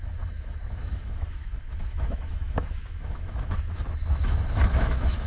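Low steady rumble of a boat's engine with wind buffeting the microphone, and a few light knocks.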